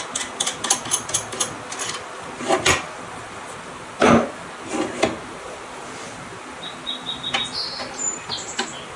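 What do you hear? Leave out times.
Metal clicks, taps and knocks as parts of a restored 1937 Delta drill press head and quill are handled and fitted by hand. There is a quick run of small ticks early.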